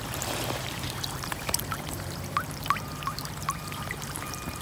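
Shallow river water trickling at the edge of a rock bed, faint, with a few small water-drop plinks.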